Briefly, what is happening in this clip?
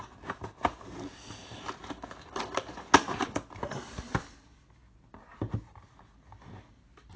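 Hands handling a cardboard trading-card box and a plastic card holder.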